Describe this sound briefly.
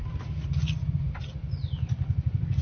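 Hand scraping and gathering wet chutney paste on a stone grinding slab.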